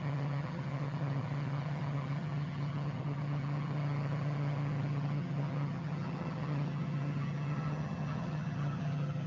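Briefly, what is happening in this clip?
Diesel multiple-unit train engines idling at the platform.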